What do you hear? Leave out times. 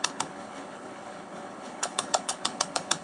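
Wooden pestle pounding shallots and garlic in a mortar.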